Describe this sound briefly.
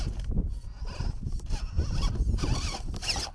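Electric motor and gear drivetrain of an RC scale rock crawler whining in short throttle bursts, its pitch rising and falling as it crawls over rock.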